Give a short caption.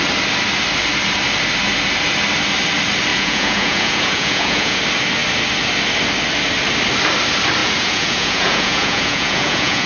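Vertical band saw headrig cutting through a log on its carriage.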